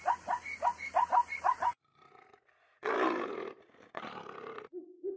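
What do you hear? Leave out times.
A string of animal calls.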